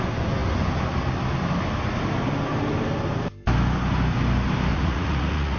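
Loud, steady city street noise from road traffic, with a heavy low rumble. It cuts out briefly about three seconds in, then carries on.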